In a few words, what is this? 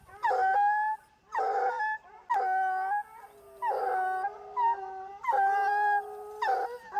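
hound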